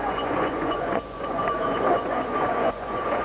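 Trackside ambience from a cross-country ski course: a steady, moderately quiet wash of outdoor noise, with a thin steady tone running under it.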